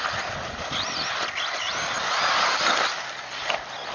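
Electric RC buggy's motor whining, rising and falling in pitch as it speeds up and slows, over the hiss of its tyres on the dirt track; loudest a little past halfway through.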